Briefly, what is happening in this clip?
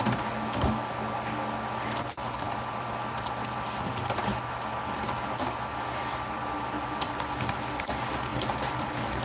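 Typing on a keyboard: faint irregular clicks of keys coming in quick runs with short pauses, over a low steady hum.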